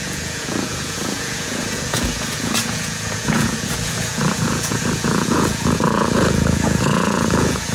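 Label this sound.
cat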